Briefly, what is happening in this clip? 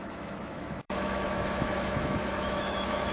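A fire engine's engine running steadily at one speed, a constant hum.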